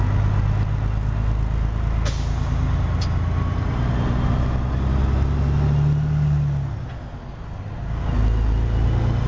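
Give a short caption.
Caterpillar C15 diesel of a Peterbilt 379 heard from inside the cab, pulling through the low gears of its 18-speed transmission in stop-and-go traffic, the engine note stepping up and down with each shift.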